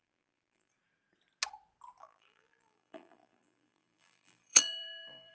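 Small glass bottle with water in it being handled: a sharp click and a few small drip-like knocks, then near the end a loud clink that rings on as a clear glass tone, dying away over about a second.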